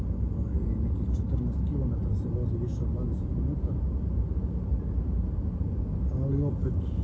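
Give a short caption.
Steady low rumble of tyres and engine heard from inside a car's cabin while driving along a winding mountain road.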